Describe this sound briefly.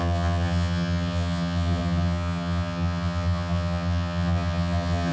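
Diesel engine of a Komatsu D31P bulldozer running steadily.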